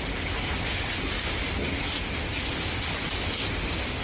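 Food sizzling in a hot frying pan: a steady hiss with many small crackles.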